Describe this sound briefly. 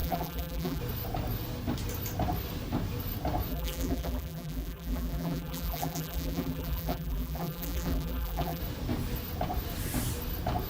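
Epson Stylus Photo P50 inkjet printer printing onto a CD/DVD: the print-head carriage shuttles back and forth in a quiet, regular ticking rhythm.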